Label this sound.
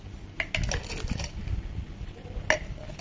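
sugar jar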